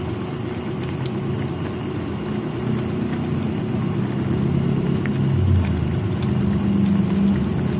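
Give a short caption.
Pork and chicken adobo in coconut-milk sauce boiling in a wok: a steady bubbling simmer with a low rumble.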